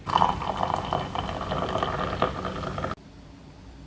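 Liquid being poured into a cup, its ringing tone rising slightly as the cup fills. It starts just after the beginning and cuts off abruptly about three seconds in.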